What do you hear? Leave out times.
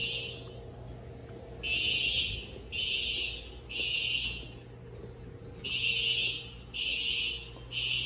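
Simplex TrueAlert fire alarm horns sounding the temporal-3 evacuation signal: three short blasts, a pause.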